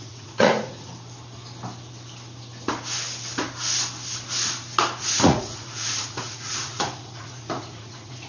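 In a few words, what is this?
scrub brush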